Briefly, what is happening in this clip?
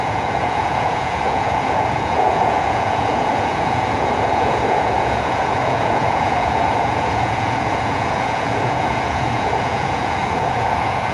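SRT Red Line electric commuter train running at speed, heard from inside the carriage as a steady noise of wheels on rail and passing air.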